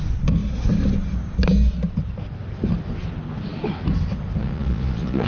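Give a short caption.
Irregular knocks and thumps of boots and handling on the steel boom of a bucket truck, with a low rumble under them.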